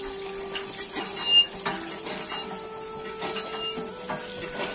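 Water from a hand pump gushing into a steel bowl as meat is washed by hand, with scattered clicks and clatter of metal and one sharp clank about one and a half seconds in.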